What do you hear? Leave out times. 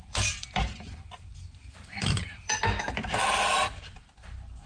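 Sharp clicks and knocks from hand tools and the circuit board being handled on a workbench during desoldering.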